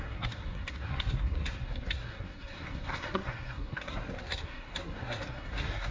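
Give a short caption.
Mountain bike rattling and creaking as it rides over a bumpy dirt trail, with many irregular clicks and knocks. Wind buffets the microphone underneath.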